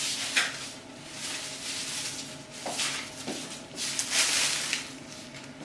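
Plastic carrier bag rustling in swells as it is carried and set down on a countertop, then a few light clicks near the end.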